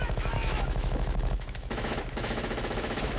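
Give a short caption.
Sustained automatic gunfire: a continuous, rapid stream of shots from several weapons, as in a firefight.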